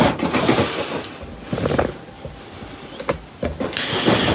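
Cardboard and clear-plastic toy box being handled and opened by hand: rustling and scraping of the packaging, with a few sharp clicks and a quieter stretch in the middle.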